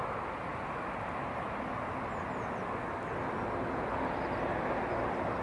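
Steady outdoor riverbank ambience: an even rushing hiss of wind and flowing river water, with a few faint high bird chirps.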